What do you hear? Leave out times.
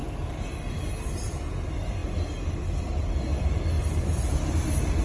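Freight train cars rolling past at speed.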